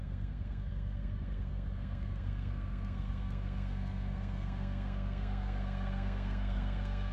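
Kioti CK3510 compact tractor's three-cylinder diesel engine running steadily at low speed as the tractor is driven over beach gravel.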